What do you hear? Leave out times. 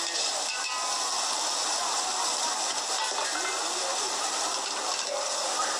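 Pad thai noodles, egg and bean sprouts sizzling steadily in a hot steel wok as they are stirred and tossed with a metal spatula, the spatula now and then scraping against the wok.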